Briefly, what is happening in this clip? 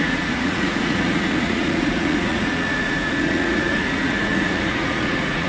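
Robot vacuum cleaner running: a steady motor whir with a thin, constant high whine.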